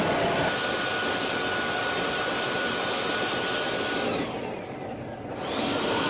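Kerosene-fired home-built gas turbine, made from a Holset turbocharger, running with a loud rush and a steady high whine. About four seconds in, the whine falls and the noise drops away, then the whine rises again and the engine is back at full loudness near the end.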